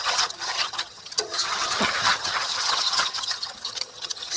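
Shellfish cooking in a boiling pot: a steady hiss with scattered clicks and clinks of shells.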